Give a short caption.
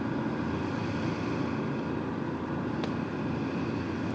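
A motor vehicle's engine idling steadily, a low even hum that holds level with no revving.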